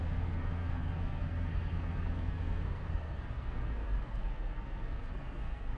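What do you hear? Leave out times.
Wartburg 1.3's four-cylinder engine droning steadily under tyre and wind noise, heard from inside the cabin at motorway speed.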